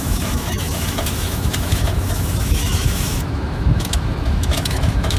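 Garden hose spray nozzle spraying water into a galvanized metal can of soil: a steady hiss that cuts off suddenly about three seconds in. After that come a few small clicks of handling.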